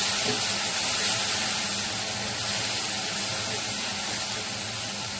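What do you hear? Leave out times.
Water hitting a hot wok of fried spice paste (masala), sizzling and hissing steadily with steam, slowly dying down.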